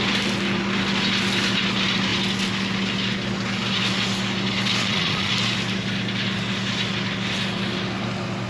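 Farm machinery diesel engine running steadily with a low, even hum, under a hiss that swells and fades every second or so.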